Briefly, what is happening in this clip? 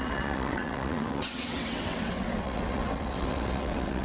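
Diesel freight trains passing close by: locomotive engine rumble with the clatter and squeal of freight-car wheels on the rails.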